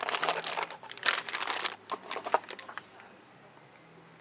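Crinkling of a small resealable plastic bag and packaging as it is taken out of a box, a dense run of crackles for about three seconds, then it stops.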